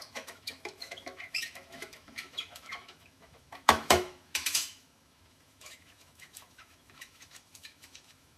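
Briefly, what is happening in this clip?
Kitchen handling sounds: a glass bowl and a metal loaf pan knocked and set down on a stone countertop, with rustling, clicks and light scraping in between. Three sharp knocks stand out.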